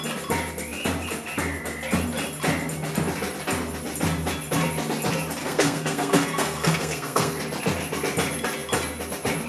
Maintenon, France - Outdoor candles parade
Children walking in the streets, during an outdoor-candles parade. Children are very proud and happy ! Sorry for the span, I didn't think about it.
13 July 2018, 23:00